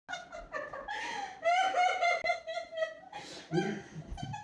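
A woman laughing in several fits, the longest a high-pitched peal about two seconds in.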